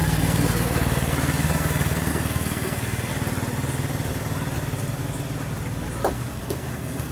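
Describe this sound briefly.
A motor vehicle's engine passing by.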